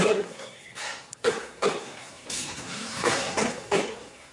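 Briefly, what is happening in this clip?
Gypsum ceiling board being screwed up: a corded electric drill-driver running in short bursts to drive screws through the board into the metal ceiling frame, among irregular knocks and clatter.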